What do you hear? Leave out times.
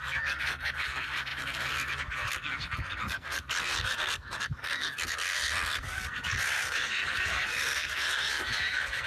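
A large flock of brown-headed gulls calling continuously close by, a dense, unbroken chorus of harsh squawks.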